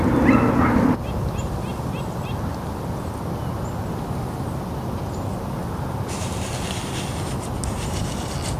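Outdoor ambience: a louder stretch that cuts off abruptly about a second in, then a steady low background rumble with a few faint, short, high bird chirps soon after.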